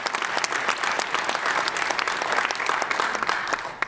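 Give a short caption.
Audience applauding.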